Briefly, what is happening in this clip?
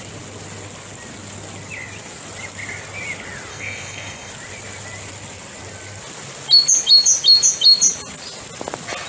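Steady rush of a mountain river over rapids.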